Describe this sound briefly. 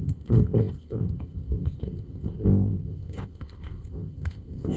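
Soft crunching and clicking of crisp leafy greens.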